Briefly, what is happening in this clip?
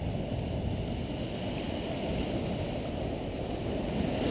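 Surf breaking and washing up a sandy beach: a continuous rushing wash that swells and eases as the waves come in.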